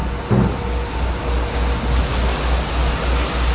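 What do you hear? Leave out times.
A small workboat's engine running on board while it pushes through harbour ice, with a low throbbing and a steady whine.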